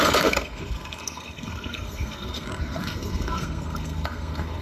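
A loud noisy burst that cuts off about half a second in, then faint dripping and lapping of pool water with a low hum and a few soft ticks.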